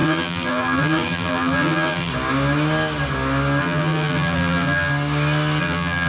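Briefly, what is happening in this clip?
Small gasoline engine of a portable fire pump running hard while it feeds a hose.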